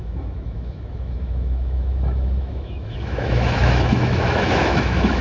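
Motorboat under way: a low engine hum, and from about three seconds in the loud rush and splash of the wake along the hull, with wind on the microphone.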